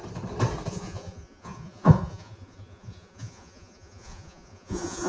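Clatter of handling a small kitchen grinder after grinding dry rusks: a few knocks, the loudest a thud about two seconds in, and a short burst of noise near the end.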